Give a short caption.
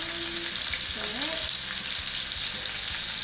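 Beef short ribs sizzling steadily as they sear in hot oil in a nonstick frying pan, with small clicks of metal tongs turning the pieces.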